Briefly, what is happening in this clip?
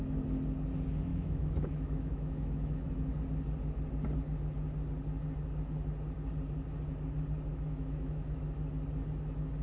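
A 1-ton truck's engine idling steadily, heard from inside the cab while stopped in traffic.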